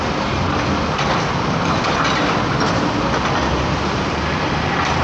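Demolition excavator working a rubble pile: a steady engine hum with several sharp clanks and crashes of debris.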